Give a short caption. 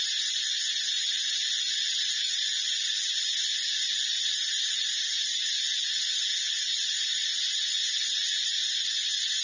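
Steady high-pitched hiss that does not change.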